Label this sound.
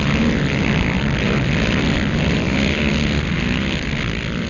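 quad bike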